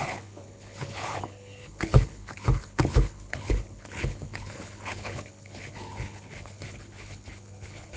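Wire whisk beating thick chocolate sponge batter in a bowl, scraping and clinking against the bowl's sides, with a quick run of sharp knocks about two to four seconds in, then softer scraping.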